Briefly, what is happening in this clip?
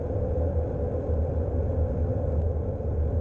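Wind buffeting the microphone of a bicycle-mounted GoPro while riding, a steady low rumble, over a steady hum of road noise.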